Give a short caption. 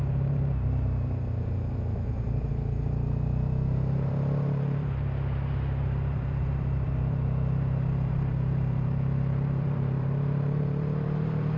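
Vehicle engine running under load with road noise.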